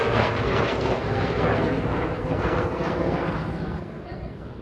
Sound effects > Vehicles
AEROMil-CU Corsair, Skyraider, Two Planes Pass By Nicholas Judy TDC
A Corsair and a Skyraider passing by. Recorded at the Military Aviation Museum in Virginia Beach in Summer 2021.